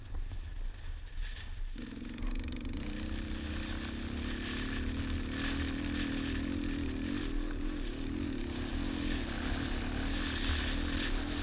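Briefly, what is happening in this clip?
Yamaha Raptor 250 quad's single-cylinder four-stroke engine at race pace.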